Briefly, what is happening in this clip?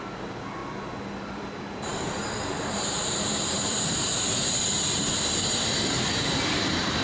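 Wuppertal Schwebebahn suspended monorail car pulling out of a station: rumble of its steel wheels on the overhead rail.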